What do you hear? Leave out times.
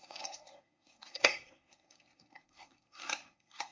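Husky crunching and chewing a carrot.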